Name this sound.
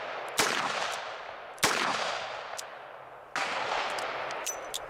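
revolver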